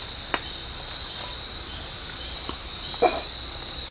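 Steady, high-pitched background chirring of insects such as crickets, with a faint click about half a second in and a brief, louder sound a little past three seconds.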